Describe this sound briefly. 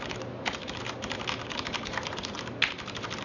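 Fast touch-typing on a Das Keyboard Model S Professional mechanical keyboard: a rapid, continuous stream of key clicks at roughly 110 words per minute.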